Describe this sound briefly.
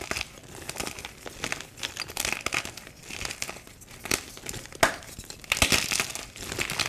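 Blocks of dyed gym chalk being crushed and crumbled by hand: a run of crisp cracks and crunches with powdery crumbling between.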